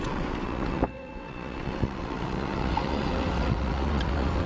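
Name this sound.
vehicle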